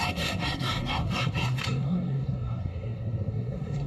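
Fine-toothed hand saw flush-cutting the end of a rosewood axe handle and its wedge at the top of the axe eye: quick back-and-forth strokes, about five a second. The strokes end about two seconds in with a single sharp click.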